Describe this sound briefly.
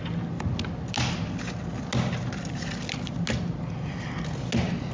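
Crinkling, crackling and tearing of the plastic wrap and sticker strips being peeled off an L.O.L. Surprise ball, with sharp clicks of fingers on the plastic.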